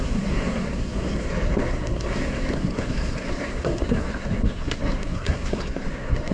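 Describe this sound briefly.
Mountain bike rolling down a dirt forest singletrack: tyre and trail noise with the bike rattling over bumps, a steady low hum underneath, and sharp knocks now and then.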